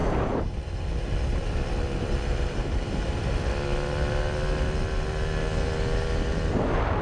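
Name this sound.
moped engine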